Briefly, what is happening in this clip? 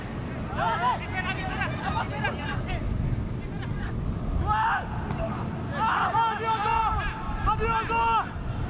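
Footballers shouting to one another on the pitch in several loud, high-pitched bursts, over a steady low rumble.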